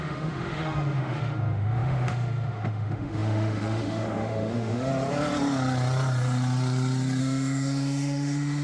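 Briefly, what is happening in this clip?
Vintage sports-car racing engines of under 2 litres, running hard on the circuit, their note falling and rising several times as they brake, change gear and accelerate.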